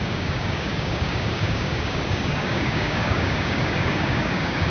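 The Horseshoe Falls at Niagara: a steady rushing roar of heavy water pouring over the brink, growing a little louder and brighter in the second half.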